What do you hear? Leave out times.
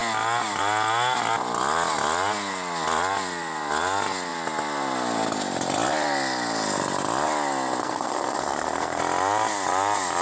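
Two-stroke chainsaw cutting through a tree trunk at its base.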